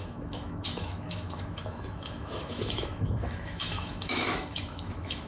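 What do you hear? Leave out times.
Close-miked mukbang eating sounds: wet chewing, lip smacks and sucking on a pork hock bone from sinigang soup, with a spoon clinking against a bowl.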